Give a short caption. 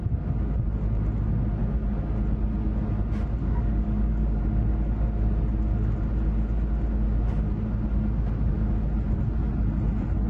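EMD GP9R locomotive's 16-cylinder two-stroke diesel engine running steadily under way, heard inside the cab, with a few faint clicks.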